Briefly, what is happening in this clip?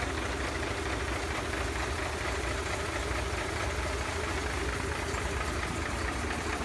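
Winton diesel marine engine running steadily, heard up close in the engine room: a loud, even, deep drone with no change in speed.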